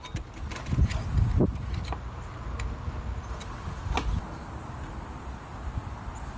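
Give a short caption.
Scattered metallic clicks and light knocks from handling a kerosene heater's wick-adjuster mechanism and burner parts.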